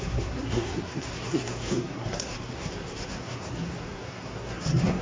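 Pencil scratching on paper as words are written by hand, faint and irregular. A brief soft low sound comes near the end.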